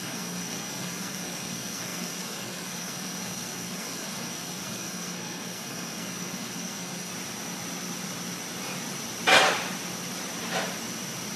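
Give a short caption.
Commercial flight-type conveyor dishwasher running, a steady machine noise with a low hum and a high whine.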